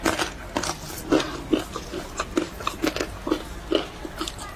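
A person chewing food close to the microphone: short, wet, crunchy chews repeating about two to three times a second, over a low steady background hum.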